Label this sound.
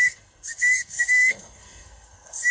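whistling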